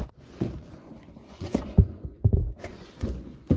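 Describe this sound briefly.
Cardboard box and foam packaging being handled while unboxing: irregular rustling, scraping and knocks, with a few sharper knocks.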